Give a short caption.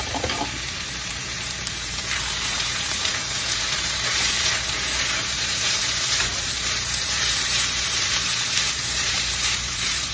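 Noodles and vegetables sizzling in a hot wok as they are stir-fried and tossed with a spatula: a steady frying hiss, with a few light taps and scrapes of the spatula against the pan.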